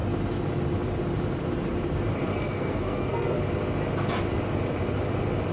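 Front-loading washing machines running a quick wash cycle, their drums tumbling wet laundry with a steady motor rumble. A single sharp click about three and a half seconds in.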